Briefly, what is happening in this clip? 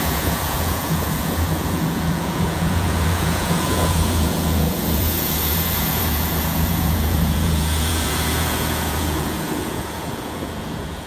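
South Western Railway Class 159 diesel multiple unit pulling away from the platform under power, its underfloor diesel engines giving a steady low drone over the rumble of the moving train.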